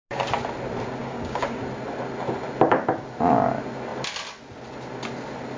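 Clinks and knocks of metal AK-47 underfolder stock parts being handled on a workbench, over a steady low hum.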